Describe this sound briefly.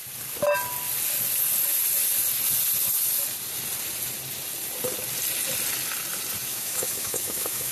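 Steak for fajitas sizzling and frying in a pan on a wood stove: a steady hiss with scattered pops and small clicks, now and then stirred.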